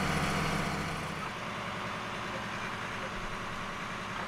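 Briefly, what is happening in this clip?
International Harvester tractor's diesel engine running.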